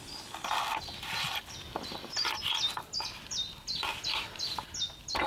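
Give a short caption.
Small knife clicking and tapping on a wooden chopping board while shallots are peeled and halved.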